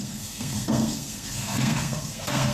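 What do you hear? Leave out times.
Dishes being washed by hand in a kitchen sink: pans and crockery clattering and scraping.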